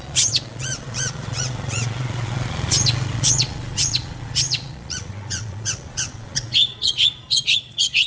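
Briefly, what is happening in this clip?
Long-tailed shrike singing.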